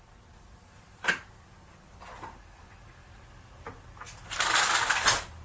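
Bedding handled as a bed is made: a sharp knock about half a second in, then a loud rustling swish of fabric lasting about a second near the end.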